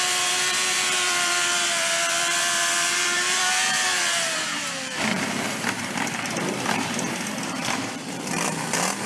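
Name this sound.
motorcycle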